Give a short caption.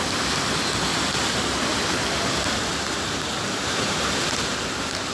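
Many vertical fountain jets splashing into a shallow pool, making a steady, even rush of falling water.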